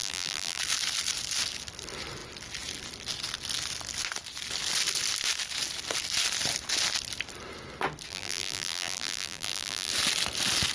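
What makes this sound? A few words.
bubble bag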